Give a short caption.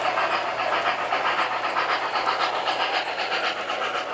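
O-gauge model trains running on three-rail track: a steady rolling rumble of metal wheels with fine clicking over the rail joints.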